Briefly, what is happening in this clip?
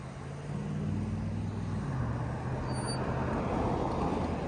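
Road traffic at an intersection.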